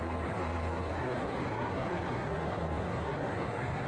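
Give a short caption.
KiHa 40 series diesel railcar pulling away from a station.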